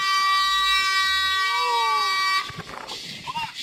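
Truck air horn sounding one long, loud, steady blast that cuts off suddenly about two and a half seconds in. A brief tone rising and falling in pitch passes through it near the middle.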